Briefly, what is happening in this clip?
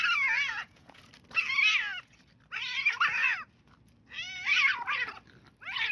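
Two cats in a fighting standoff, yowling and caterwauling.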